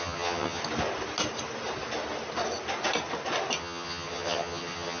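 Close-up eating sounds of a person chewing banana cue, with scattered small mouth clicks and one sharper click about one and a half seconds in.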